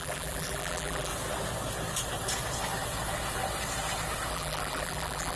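Tractor engine running steadily under load, driving a rotary mulcher that shreds dry crop residue into a dense, even noise. A few sharp clicks sound over it.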